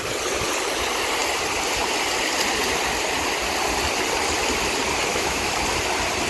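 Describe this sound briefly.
Rushing water of an artificial whitewater slalom channel pouring through its concrete banks and plastic slalom blocks, a steady rush.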